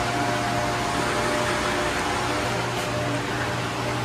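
Steady room tone: an even hiss with a constant low hum and a faint steady whine, like a small motor or appliance running.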